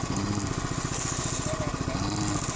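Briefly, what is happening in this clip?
Engine aboard a fishing boat running steadily with a fast, even chug.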